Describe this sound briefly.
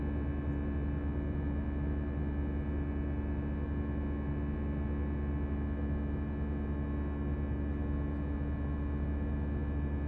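Airbus A320 cabin noise in flight: the jet engines' steady drone, a deep rumble with several steady humming tones over it, unchanging throughout.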